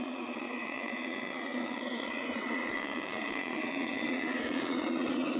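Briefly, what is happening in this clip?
LGB garden-scale model electric locomotive running on the track, a steady motor and gear whine with wheels rolling on the rails.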